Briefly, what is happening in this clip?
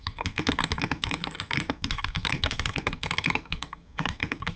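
Typing sound test on a Noir Gear Timeless 82 mechanical keyboard, stock except for Feker Matcha switches: a fast, continuous stream of keystrokes. A few strokes open it.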